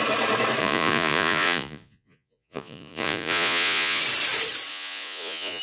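Milwaukee Fuel cordless drill spinning a hole saw that cuts through drywall, in two bursts of about two and three seconds with a short pause between. The second burst ends in a falling whine as the drill spins down.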